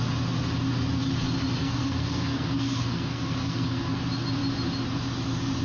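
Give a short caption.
Commercial convection oven running with a steady hum from its circulating fan.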